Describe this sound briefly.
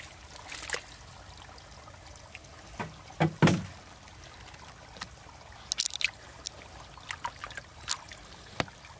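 Hands splashing and sloshing in shallow muddy water while grabbing small fish, as scattered short splashes and squelches over a low steady background, with a few sharper knocks.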